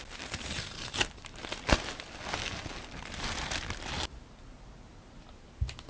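Tan tissue wrapping paper crinkling and rustling as a parcel is opened by hand, with a couple of sharp crackles; it quiets about three and a half seconds in. Near the end a soft thump, then the crisp crinkle of clear plastic stationery packets being handled.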